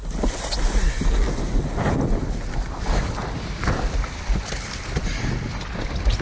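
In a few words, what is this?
wind and water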